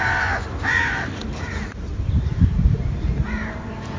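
Crow cawing: three harsh calls in the first second and a half, and one more near the end. Low muffled thumps sound in between.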